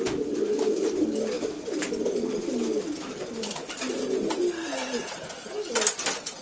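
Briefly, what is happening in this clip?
Many caged domestic pigeons cooing at once, a continuous overlapping chorus, with scattered sharp clicks and knocks.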